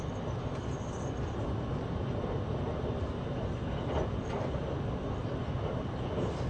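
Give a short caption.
Passenger train running: a steady low rumble with faint clicks now and then.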